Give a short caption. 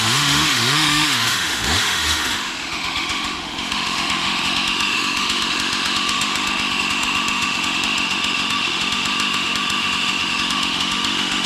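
Gas chainsaw running steadily.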